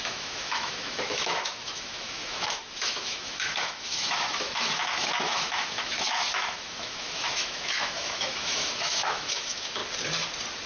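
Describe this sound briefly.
Hard plastic KFO leg braces and their straps being handled and fitted on the legs: irregular clicks, knocks and short rustles.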